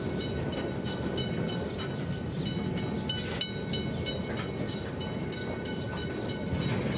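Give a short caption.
Grain hopper wagons rolling steadily over the level crossing, a continuous rumble and rattle of wheels on rail. Over it a McKenzie & Holland teardrop crossing bell keeps ringing in quick, even strokes while the gates are down.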